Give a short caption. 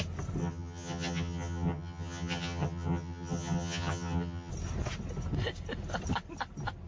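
Car engine idling, heard from inside the cabin as a steady low hum, with the windshield wipers swishing across the wet glass now and then.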